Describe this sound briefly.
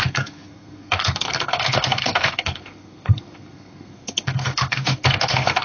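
Typing on a computer keyboard in about a dozen short bursts, each a word or two long, with brief pauses between them.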